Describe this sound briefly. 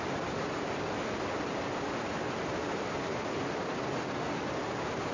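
Steady rush of a fast mountain river running over rocks and riffles.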